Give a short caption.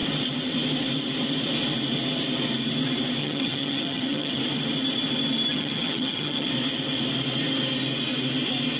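Freight train's autorack cars rolling steadily past: continuous noise of steel wheels on the rails, with no change in level.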